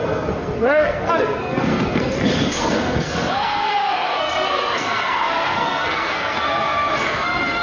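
Shouting voices over a sabre fencing bout: drawn-out cries that rise and fall in pitch, with quick footwork and a run of sharp clicks from the bout about two and a half to four and a half seconds in.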